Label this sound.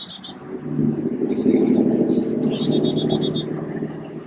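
songbird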